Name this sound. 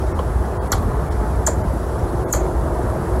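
squirrel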